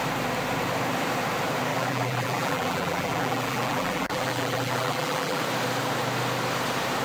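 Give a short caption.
Lifeboat engine running steadily under way at sea, a pulsing low hum beneath a loud, even rush of wind and water.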